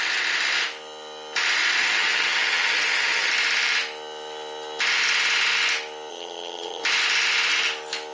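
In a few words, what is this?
palm nailer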